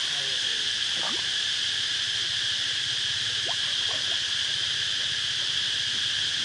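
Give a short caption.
Insects droning steadily in a high, unbroken chorus.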